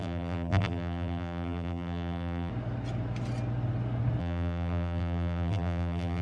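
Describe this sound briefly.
A metal spatula clinks and scrapes against a metal baking sheet as baked cookies are lifted off, with scattered clanks of pans and dishes over a low steady hum.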